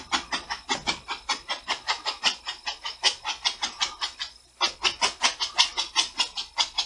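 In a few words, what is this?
paintbrush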